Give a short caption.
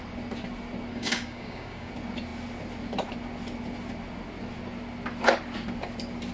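Plastic parts of a Black+Decker wet and dry vacuum being handled: a few sharp knocks and clicks.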